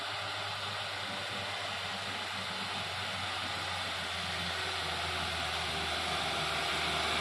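Toyota Dyna light truck's engine running steadily as it climbs a muddy slope, a low hum that grows slowly louder as the truck approaches.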